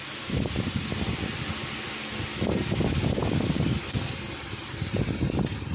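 Steady whir of a bench cooling fan under irregular bursts of low rustling and scraping, handling noise close to the microphone as the camera is moved in on the meter.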